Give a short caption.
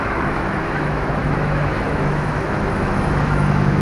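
Street traffic on a busy city avenue: a steady wash of car and road noise.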